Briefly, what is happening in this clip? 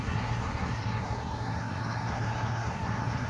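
Diesel locomotive engine running steadily, a constant low drone with a faint higher whine.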